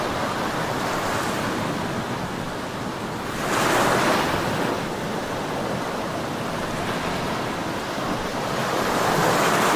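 Small waves washing up a sandy beach in a steady wash, with two louder surges as waves break, about three and a half seconds in and again about nine and a half seconds in.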